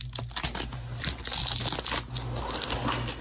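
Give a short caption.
Packaging of a DVD box set being torn open and crinkled by hand.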